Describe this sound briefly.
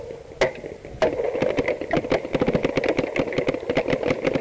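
Paintball markers firing in fast strings of sharp pops, with lulls between the strings.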